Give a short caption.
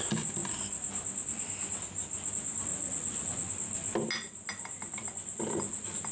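Ice-filled glass mugs clinking and knocking on a wooden table as they are moved.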